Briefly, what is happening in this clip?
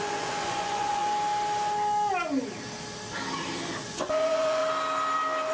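Datron high-speed CNC milling machine cutting aluminium: its spindle whines at a steady pitch over a hiss.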